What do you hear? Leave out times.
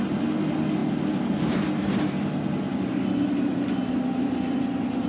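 Scania N113CRB city bus heard from inside the rear of the cabin while driving: its diesel engine runs steadily under way, its pitch rising and falling as the bus pulls and eases off, with a few light rattles.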